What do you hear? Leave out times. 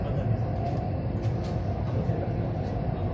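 Delhi Metro train running along an elevated track, heard from inside the car: a steady rumble with a faint whine and a few light clicks.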